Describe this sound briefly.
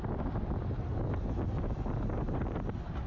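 Wind rushing over the microphone of a camera on a road bike moving at about 23 mph: a loud, steady, low rumble.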